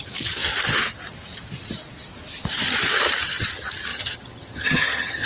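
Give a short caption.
Hands scraping and pressing dry, crumbly soil around a freshly planted pineapple crown: soft, irregular crunching and rustling of earth.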